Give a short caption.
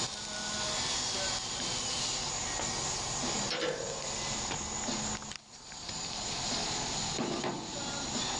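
Hot dogs sizzling on a barbecue grill grate, a steady hiss broken by occasional sharp clicks of metal tongs turning them.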